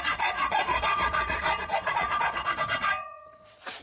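Coarse hand file rasping in repeated strokes across a built-up weld on the edge of a cast aluminium Kawasaki Z1 sprocket cover clamped in a vise, the casing ringing faintly under the file. The filing stops abruptly about three seconds in.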